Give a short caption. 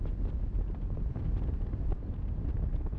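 Steady wind noise rumbling on the microphone of a camera mounted on a moving vehicle, a constant low rumble with the vehicle's road noise underneath.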